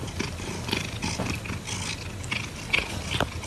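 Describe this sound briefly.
Domestic cat purring faintly and steadily close up, with scattered small clicks and rustles.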